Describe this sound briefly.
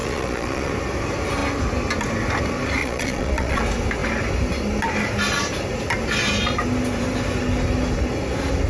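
Pad Thai ingredients sizzling in a large flat street-stall frying pan.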